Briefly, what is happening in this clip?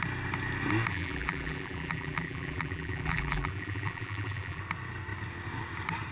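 Snowmobile engine running as the sled rides through snow.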